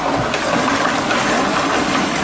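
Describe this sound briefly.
Model train running on a layout: the small electric motor gives a steady hum, with faint clicks from the wheels over the track.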